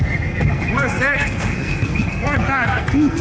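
Men's voices calling out in short rising-and-falling shouts, twice, over a thin steady high tone that stops about two and a half seconds in.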